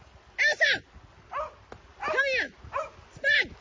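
A dog barking in a run of about five barks, one of them drawn out near the middle.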